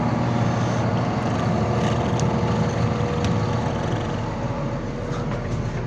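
Caterpillar 950M wheel loader's six-cylinder diesel idling steadily, easing slightly in loudness in the second half. A few light clicks over it, the sharpest near the end.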